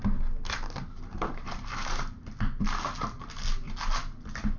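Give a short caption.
Upper Deck hockey card packs being torn open by hand, the wrappers crinkling and rustling in irregular bursts, with a few sharper knocks.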